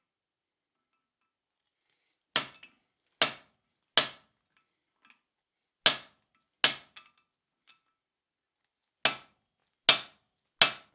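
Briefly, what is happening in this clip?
Hand hammer striking a hot iron bar on the anvil and over a hardy tool, with sharp ringing blows.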